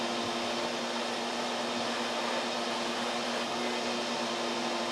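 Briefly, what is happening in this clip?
Wasp-removal vacuum running steadily, its hose sucking adult yellowjackets off the wood inside a ceiling cavity: an even hum over the rush of air.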